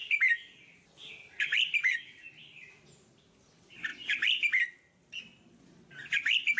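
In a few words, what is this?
bulbul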